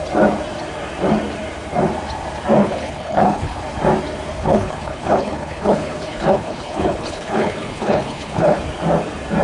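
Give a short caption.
Steam locomotive working hard and accelerating away.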